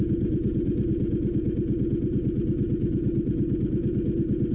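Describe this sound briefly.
Small boat engine running steadily.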